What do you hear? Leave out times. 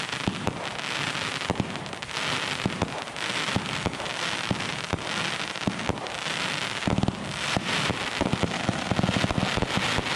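Powder Keg 'Tweaked Out' 500-gram firework cake firing crackle mines and crackle breaks: a dense, continuous crackling full of sharp pops and launch thumps.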